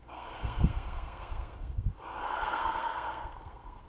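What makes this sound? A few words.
breathing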